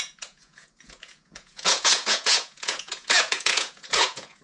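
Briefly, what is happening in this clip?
Cordless drill: a run of rapid clicks and rattles as the bit is changed and the chuck tightened.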